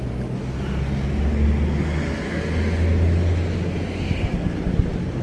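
Street traffic: a motor vehicle's low engine hum that builds about half a second in and fades away near the end, over general street noise.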